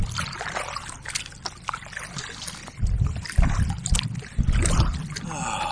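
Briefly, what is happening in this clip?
Water lapping and trickling around a kayak on choppy water, with gusts of wind rumbling on the microphone several times.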